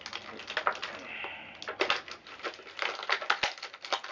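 Clear plastic packaging crinkling and crackling in quick, irregular clicks as action-figure parts are worked out of it by hand.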